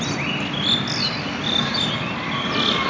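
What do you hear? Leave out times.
Small birds chirping in many quick, short calls over a steady low hum.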